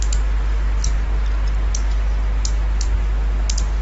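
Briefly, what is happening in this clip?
Computer mouse clicking now and then, a few quick clicks at a time at irregular spacing, over a steady low electrical hum.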